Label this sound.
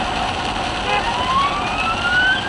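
siren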